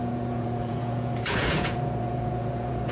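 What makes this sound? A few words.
door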